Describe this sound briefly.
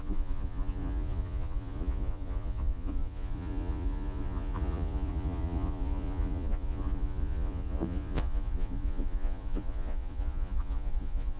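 Motorcycle engine running while riding, over a heavy low rumble of wind on the microphone.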